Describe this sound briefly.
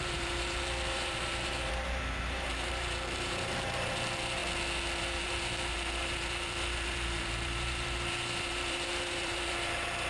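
Align T-Rex 600ESP electric RC helicopter in flight, heard on board: a steady whine from the motor and drive gears over the whir of the rotors.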